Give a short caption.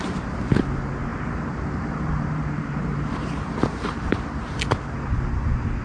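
Sneaker footsteps tapping and scuffing on a concrete driveway in scattered, irregular steps, over a steady low motor hum.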